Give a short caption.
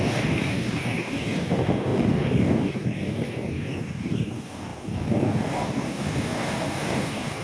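Sea waves washing and breaking against a rocky shore, with wind buffeting the microphone.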